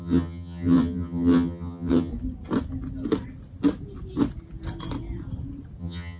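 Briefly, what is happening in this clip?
A person chewing crunchy food close to the microphone.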